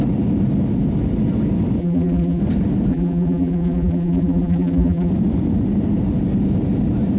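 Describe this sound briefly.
Steady cabin noise of an Airbus A321neo in flight, heard inside the cabin: rushing air and its Pratt & Whitney geared turbofan engines, with a low hum held on one pitch.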